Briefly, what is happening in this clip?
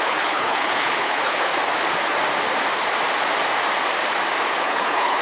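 Torrential rainstorm: heavy rain pouring down in a steady, loud hiss.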